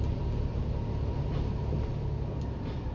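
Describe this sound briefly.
Volvo B7 double-decker bus heard from the upper deck while driving: a steady low engine rumble with a transmission whine.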